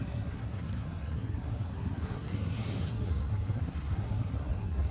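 Double-stack intermodal container train rolling past close by: a loud, steady low rumble from the well cars' wheels on the rails.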